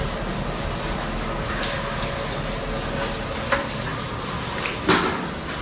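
Steady rubbing of paint being applied to a wall, with a couple of light knocks about three and a half and five seconds in.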